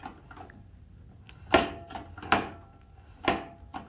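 Steering of a 1956 Wheel Horse RJ35 garden tractor turned by hand with a punch through the end of the steering shaft, the freshly rebuilt and greased linkage swinging the front wheels. Three sharp metallic clicks, roughly a second apart, with a few fainter taps between them.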